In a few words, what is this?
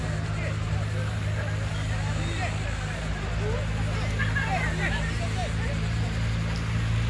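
engine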